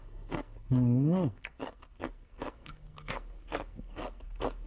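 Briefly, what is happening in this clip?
Close-up crunchy chewing of pickled cabbage: a steady run of crisp crunches.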